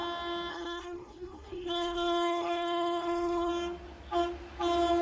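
WAP5 electric locomotive's horn sounding in repeated blasts as the express approaches at about 130 km/h. One blast ends about half a second in, a longer two-second blast follows, then a brief toot, and another blast starts near the end. Under the horn is the low rumble of the approaching train.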